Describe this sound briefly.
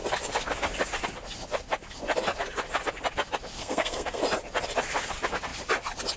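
Close-miked eating of spicy noodles and enoki mushrooms: wet slurping and chewing, a dense crackle of mouth clicks with louder slurps now and then.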